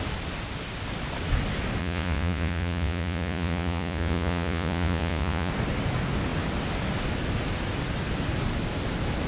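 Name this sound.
noise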